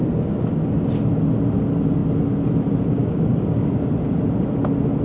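Airbus A380 cabin noise in the climb after takeoff: a steady low rumble of engines and airflow with a faint steady hum. A brief soft hiss comes about half a second in and a faint click about four and a half seconds in.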